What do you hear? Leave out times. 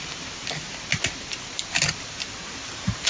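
Small, sharp metallic clicks and taps, irregularly spaced, from a small chrome metal gadget being handled and twisted in the fingers.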